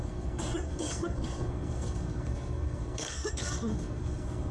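A person coughing in two short fits, about half a second in and again after three seconds, over the steady low rumble of the moving NJ Transit train heard from inside the car.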